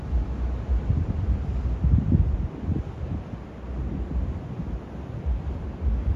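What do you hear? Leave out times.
Wind gusting on the microphone in irregular low rumbles, over the steady hiss of surf breaking on the shore below.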